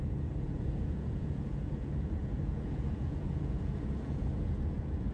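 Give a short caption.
Steady low rumble of a car's tyres and engine heard from inside the cabin while driving.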